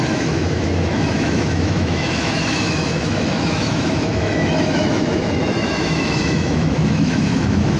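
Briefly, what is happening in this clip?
Norfolk Southern intermodal freight train's double-stack container cars and trailer flatcars rolling past close by: a steady rumble of steel wheels on rail with rhythmic clickety-clack as the wheels cross rail joints.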